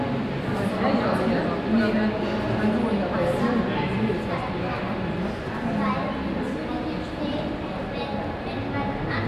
Neuss, Deutschland - museums island hombroich, langen founation, exhibtion hall
Inside the Langen Foundation exhibition hall during the Otto Piene Exhibition "Light and Air" - here the ambience from the upper front hall with audience.
soundmap d - social ambiences, topographic field recordings and art spaces
Neuss, Germany, 9 August